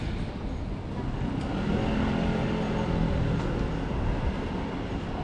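A passing motor vehicle: its engine hum grows about one and a half seconds in and fades again a couple of seconds later, over a steady low rumble of street traffic.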